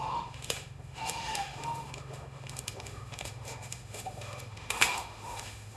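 Poultry honking in short calls, a few near the start and again near the end, over a steady low hum. A paper flour bag rustles as it is cut open with scissors, with one sharp snip or crackle about five seconds in.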